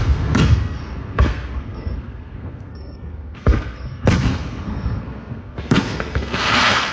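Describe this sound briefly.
Fireworks display.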